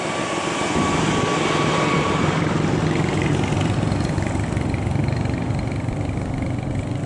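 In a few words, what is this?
bus engine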